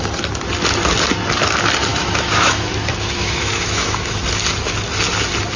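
Plastic packaging crinkling and rustling in the hands: a black bubble-lined plastic pouch being handled and opened, with irregular small crackles and one louder crackle a little under two and a half seconds in.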